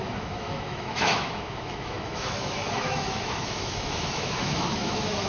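Steady factory floor noise, a constant hum and rush of machinery and air, with one short hiss about a second in.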